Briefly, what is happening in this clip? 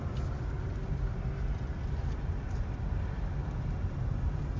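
Steady low rumble of a car's engine and road noise heard inside the cabin as the car drives.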